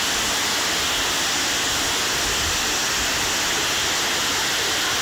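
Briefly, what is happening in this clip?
Steady rushing of a mountain stream through a rocky gorge, even and unbroken.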